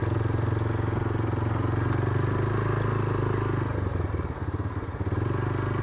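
Motorcycle engine running steadily on a rough dirt track. Its note eases off about three and a half seconds in, then picks up again.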